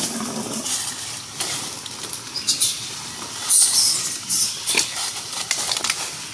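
Dry leaf litter rustling and crackling in scattered, irregular bursts, with a sharper crackle a little under four seconds in and a click about five seconds in.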